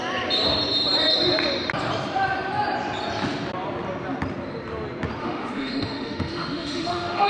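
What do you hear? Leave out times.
Pickup basketball game sounds in a large echoing gym: the ball bouncing on the hardwood floor, sneakers squeaking in short sharp chirps, and players' voices calling out.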